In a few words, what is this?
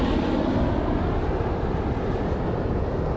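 airplane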